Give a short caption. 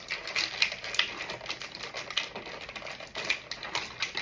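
Clear plastic packaging crinkling and crackling in quick, irregular clicks as a toy figure is worked out of it.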